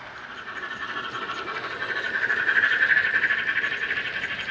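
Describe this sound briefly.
00 gauge model trains running along the layout's track.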